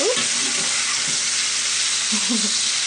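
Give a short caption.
Two rock bass sizzling steadily in a cast-iron skillet with a splash of hard cider, while a metal spatula scrapes under them to turn them.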